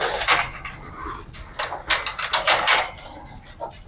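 Young pigs eating corn from a feed pan: irregular sharp crunches and clicks, busiest about two to three seconds in, with a couple of faint high squeaks.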